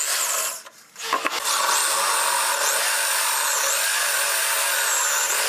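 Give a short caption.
Corded electric drill boring holes in a wooden board with a Forstner bit, its motor whine dipping in pitch again and again as the bit bites into the wood.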